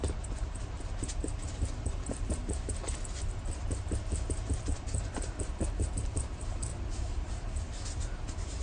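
Distress ink being dabbed and rubbed onto the ruffled edges of a paper filter layered on card. It makes rapid, irregular light taps and scuffs of the ink applicator against the paper.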